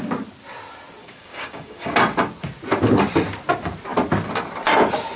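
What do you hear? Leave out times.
Wooden knocks and clatter as a cow is brought into a wooden milking stanchion and a plastic bucket is handled.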